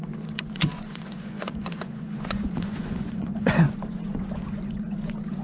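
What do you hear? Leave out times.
Kayak's electric trolling motor running with a steady low hum, with a few sharp knocks and clicks.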